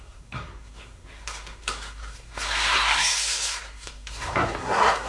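Injection-molded plastic Freightliner grille with its metal bug screen being handled and turned over on a wooden table. A few short knocks come first, then a long scrape, then more scraping near the end.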